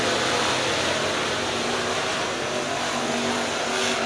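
A field of dirt late model race cars running laps together. Their V8 engines make a loud, steady drone, and one engine's pitch climbs in the second half as a car comes on the throttle.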